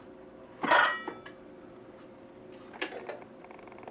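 Clatter of a coffee grinder's grounds container being handled and taken off the burr grinder: one sharp clatter with a brief ring about a second in, then a single click about three seconds in.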